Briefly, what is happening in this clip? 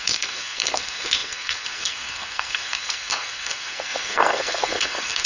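Birch firewood being split with an axe inside a tyre, and the split pieces knocked together as they are handled and stacked: a run of sharp wooden knocks and clacks, with a few fuller thuds among them.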